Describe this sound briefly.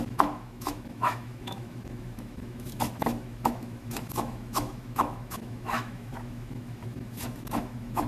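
Chinese cleaver chopping bell pepper on a plastic cutting board: sharp knocks in quick irregular runs.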